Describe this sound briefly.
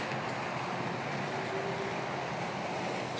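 Steady rushing noise of a giant swing-arm amusement ride running, with a low hum underneath and a few faint drawn-out tones now and then.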